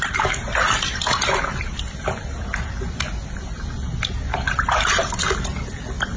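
Bathwater sloshing and splashing in a washbasin as hands wash and hold a baby monkey, coming in uneven bursts, with louder splashes about half a second in and again about four and a half seconds in.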